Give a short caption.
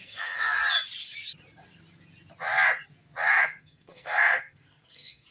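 Crows cawing.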